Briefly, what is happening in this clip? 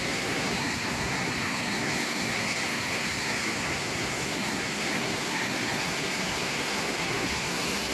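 Twin waterfalls pouring into a rock pool, a steady, even rush of falling water.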